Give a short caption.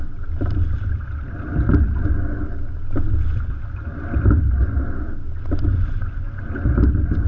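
Racing single scull under steady-state rowing: water rushing along the hull over a low rumble.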